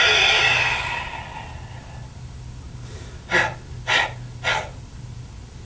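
A karateka's forceful, hissing exhale through the open mouth lasting about a second and a half as he closes a kata, followed by three short, sharp breaths about half a second apart.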